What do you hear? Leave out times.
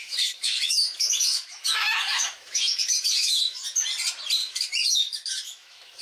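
Many birds chirping and squawking over one another in a dense, continuous chorus of short calls.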